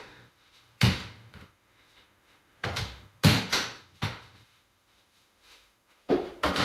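Mini basketball bouncing on a hard floor a few separate times, then, after a shot, a quick run of knocks as it hits the over-the-door hoop's backboard and the door and bounces away.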